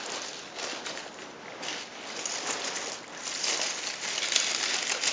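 Dry leaves and twigs rustling and crackling under hands working into them, louder from about halfway through.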